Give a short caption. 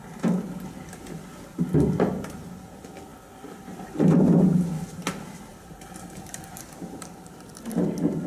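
Footsteps and shuffling across a concrete floor strewn with paper and debris, with scattered small clicks and a few louder scuffing thumps.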